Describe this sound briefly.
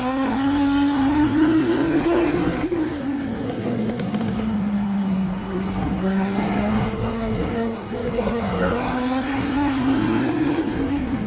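Race car engine heard from inside the cockpit.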